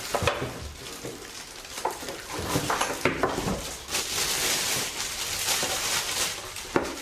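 Clear plastic wrapping crinkling and rustling as a wrapped grill part is handled inside a cardboard box, densest a little past the middle, with a few light knocks.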